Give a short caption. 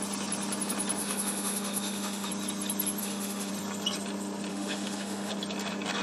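Light clicks and taps of small metal parts being handled.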